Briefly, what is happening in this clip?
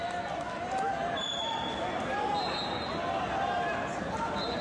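Crowd and coaches' voices filling a gym.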